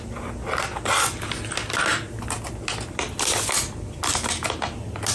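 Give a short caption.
Paper lunch bags rustling and crinkling in irregular crackles as the folded pleats of a paper-bag snowflake are pressed and handled.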